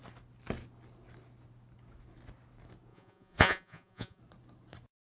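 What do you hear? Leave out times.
Metal staples being pried out of a corrugated cardboard box with a screwdriver and pliers: scattered scraping clicks and snaps of metal on cardboard.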